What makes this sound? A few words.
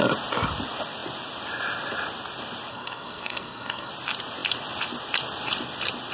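screwdriver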